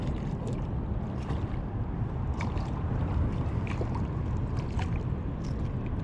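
Steady low rush of river water and wind on the microphone, with a few short splashes and ticks as a hooked smallmouth bass thrashes at the surface.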